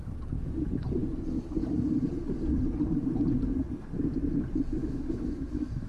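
Wind buffeting the microphone aboard an open fishing boat, a dense low rumble.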